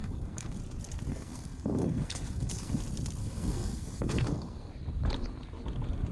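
Full-suspension mountain bike (Yeti SB150) riding fast down a dirt trail: a steady rumble of wind on the microphone and tyres on the ground, broken by several sharp knocks and rattles from the bike over bumps.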